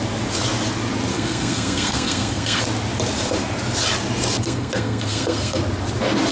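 Wooden spatula scraping and tapping against an aluminium pot as semolina is stirred and roasted over a low flame, in scattered short knocks and swishes with a longer scrape near the end. A steady low hum runs underneath.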